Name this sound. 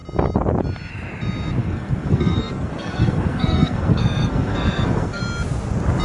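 variometer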